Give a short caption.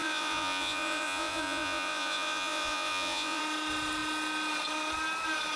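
Trim router on a desktop CNC running at high speed as its bit mills plywood: a steady, high-pitched motor whine with a light cutting noise.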